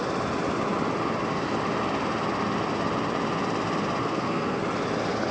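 ET22 electric freight locomotive standing with its machinery running: a steady, even whirring noise with no wheel clicks.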